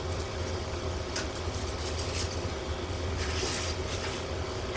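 Steady low room hum, with a few short faint scratches of a marker writing on a whiteboard, the longest about three and a half seconds in.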